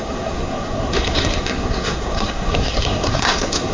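Computer keyboard keystrokes: a quick run of clicky key presses starting about a second in, with one louder key press near the end.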